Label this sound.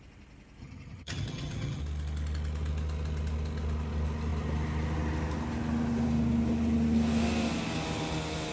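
chainsaw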